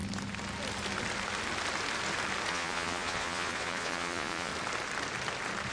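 A large concert-hall audience applauding steadily, while the orchestra's last low chord dies away in the first second.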